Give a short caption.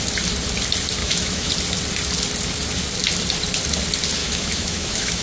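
Steady rain, with many separate drops ticking sharply over an even hiss. A faint low steady hum runs underneath.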